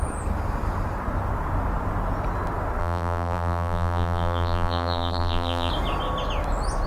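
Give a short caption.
Small birds chirping.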